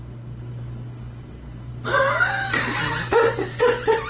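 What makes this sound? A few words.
laughter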